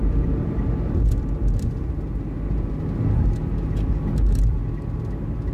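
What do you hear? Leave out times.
Car driving along a highway: a steady low rumble of tyres and engine.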